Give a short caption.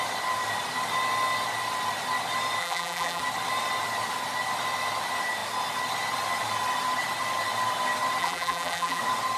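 An electric motor running steadily.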